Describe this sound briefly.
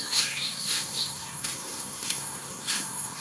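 Steady high-pitched insect drone.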